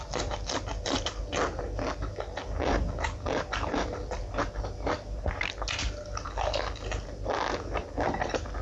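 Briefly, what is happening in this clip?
Close-miked chewing and crunching of food, many quick crackly bites and wet mouth clicks in an uneven rhythm.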